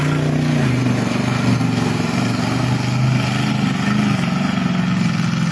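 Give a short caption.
Lifted Chevy mud truck's engine revving hard, its pitch rising and falling as the throttle is worked.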